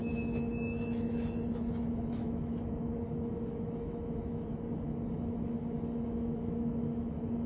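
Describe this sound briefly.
Glacier Express metre-gauge electric train running steadily, with a constant low hum over the rumble.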